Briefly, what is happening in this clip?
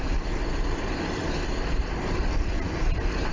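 Gas preheating torch burning in a thermite-weld mould on a rail joint: a loud, steady roaring rush. It is heating the mould around the rail gap before the thermite charge is poured.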